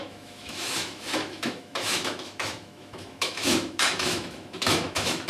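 Washing machine top lid being slid back onto the cabinet, scraping along it in several short pushes with a few knocks.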